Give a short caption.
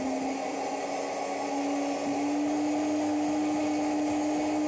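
A 1500 W high-speed blender's motor running flat out on frozen banana and blueberries.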